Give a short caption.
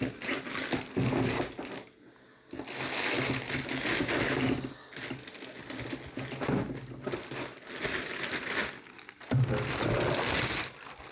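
Clear plastic bag crinkling and rustling as a car window regulator is handled in its wrapping in a cardboard box. It comes in several bouts with short pauses, with a couple of sharp knocks.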